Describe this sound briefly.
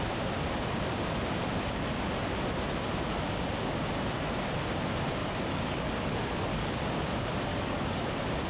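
Loud, steady rush of water from a rain-swollen mountain valley stream, mixed with heavy rain.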